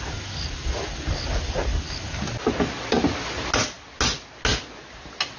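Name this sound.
knocking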